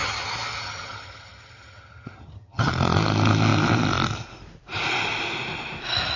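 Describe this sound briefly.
A person in bed snoring loudly: about four long snores in a row, with a short break between each.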